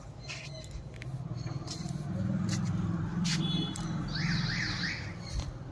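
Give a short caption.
Outdoor morning garden ambience: short, scattered bird chirps over a low droning hum.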